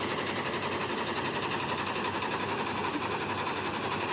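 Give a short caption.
New Holland TC5.30 combine harvester running at close range while harvesting paddy: steady engine and threshing noise.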